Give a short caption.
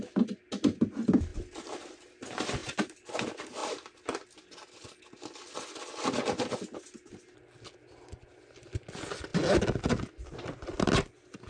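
Irregular rustling and crinkling of the Urban Worm Bag's black fabric as it is handled and fitted onto its tubular frame, in quick uneven strokes with a few short pauses.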